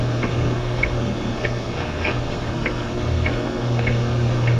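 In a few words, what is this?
hum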